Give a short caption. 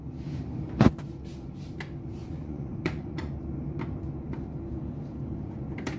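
Scattered clicks, taps and knocks of a screwdriver and the plastic and metal parts of an HP LaserJet laser printer being taken apart by hand.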